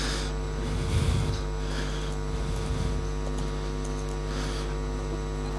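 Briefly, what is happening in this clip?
Steady low electrical mains hum with a stack of even overtones, with a few faint soft sounds over it.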